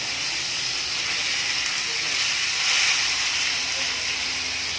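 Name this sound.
frying fish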